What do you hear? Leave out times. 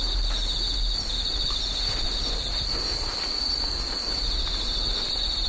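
Night insects chirping in a steady high chorus.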